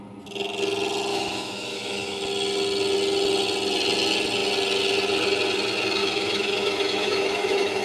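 Woodturning gouge cutting into a cedar-of-Lebanon cube spinning on a lathe across its points: an even, hissing cut that starts about half a second in, over the lathe's steady motor hum.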